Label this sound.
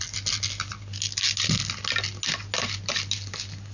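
plastic toys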